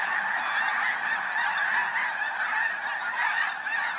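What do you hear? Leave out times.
A huge flock of snow geese honking all at once in a dense, continuous din as the birds lift off together.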